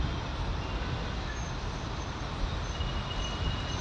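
Steady road traffic noise heard from a moving car, with a continuous low rumble.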